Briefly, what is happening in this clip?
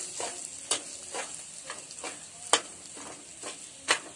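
Metal spoon and perforated ladle scraping and knocking against a tawa while stirring mashed taro root frying in a little oil, with a faint steady sizzle underneath.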